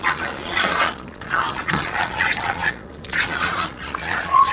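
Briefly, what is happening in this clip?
Plastic spatula stirring a thick, wet filling of diced vegetables and cream of chicken soup in a nonstick skillet: irregular wet stirring sounds and soft scrapes against the pan.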